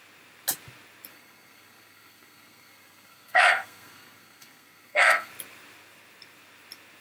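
Two short, sharp bursts of sound about a second and a half apart, with a fainter click about half a second in.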